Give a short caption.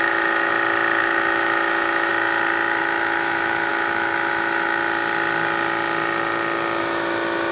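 Small model Stirling engine running at speed: a steady mechanical whir from its spinning flywheels, cranks and pistons.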